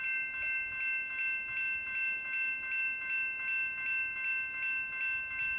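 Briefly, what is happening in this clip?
Railroad crossing bell ringing steadily in an even, repeating rhythm while the crossing signals flash.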